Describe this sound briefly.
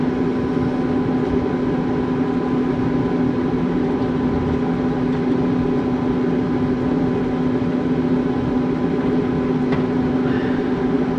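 A steady mechanical hum with a constant low tone runs throughout.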